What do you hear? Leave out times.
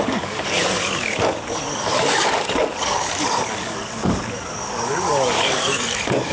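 Radio-controlled monster truck driving and jumping, with repeated sharp knocks and thuds as it lands and hits ramps, over spectators' background chatter.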